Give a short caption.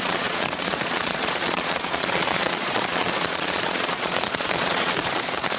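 Rain falling steadily, a dense patter of many drops.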